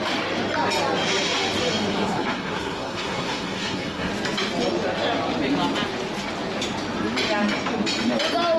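Busy buffet restaurant hubbub: background chatter of other diners with occasional clinks of dishes and cutlery, over a steady low hum.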